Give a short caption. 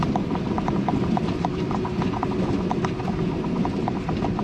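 Steady low rumble of a vehicle on the highway, heard from inside the cab.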